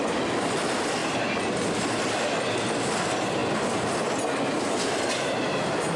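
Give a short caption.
Double-stack intermodal freight train rolling past close by: the steady, loud noise of the container well cars running over the rails, with occasional wheel clicks.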